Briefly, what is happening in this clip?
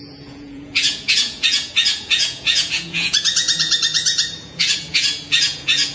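Caged long-tailed shrike (cendet) singing. It gives two long runs of fast, high chattering trills.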